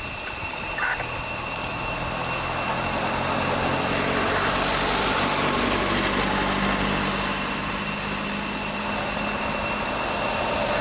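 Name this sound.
vehicle engine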